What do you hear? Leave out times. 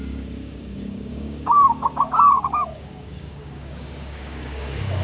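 Zebra doves (perkutut) cooing.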